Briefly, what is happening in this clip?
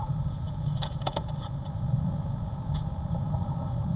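Great tit inside a wooden nest box, tapping and scratching at the wood with its bill and feet.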